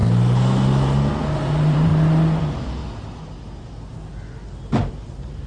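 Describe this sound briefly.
Maruti Omni van's engine accelerating away, its pitch rising.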